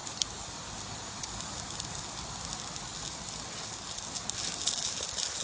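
Wood campfire crackling faintly, with small pops and clicks that come more often in the second half.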